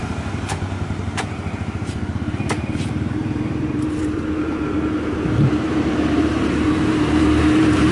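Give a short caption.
Road traffic running by.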